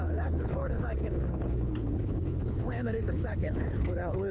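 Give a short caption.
Turbocharged buggy engine making two hard full-throttle pulls.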